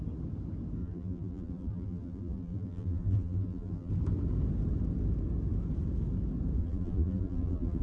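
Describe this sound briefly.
Cabin noise inside a Boeing 737-700 on final approach: the steady rumble of its CFM56 engines and the airflow.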